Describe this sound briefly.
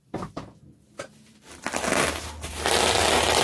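Plastic bubble wrap being crinkled and torn off a packaged metal anchor. First come a few scattered knocks and rustles.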